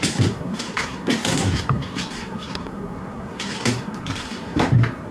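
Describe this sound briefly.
A small hard dried persimmon seed clicking and skittering on a wooden floor as a cat bats it about with its paws: quick runs of light taps, in two clusters with a short lull between them.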